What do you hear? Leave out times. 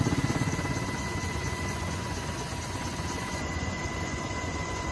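Steady helicopter engine and rotor noise as heard aboard the aircraft, a dense rumble with a constant whine. Its balance shifts abruptly several times as the recording is cut from one stretch to another.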